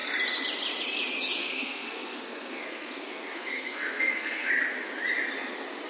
silent forest birds 210410 0059
birds singing in a silent forest
ambiance, ambience, ambient, bird, birds, birdsong, field-recording, forest, nature, spring